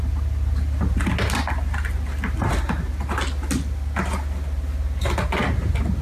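A kitten scrabbling and scratching at a sisal-rope scratching tunnel: irregular scratchy clicks and taps that start about a second in, over a low steady hum.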